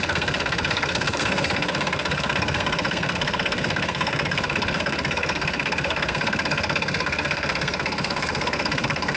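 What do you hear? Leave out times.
Sonalika DI 35 RX tractor's three-cylinder diesel engine running at a steady speed, its firing an even rapid rhythm that does not change.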